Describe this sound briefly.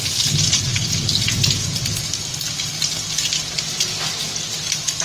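Peeled hard-boiled eggs deep-frying in very hot oil.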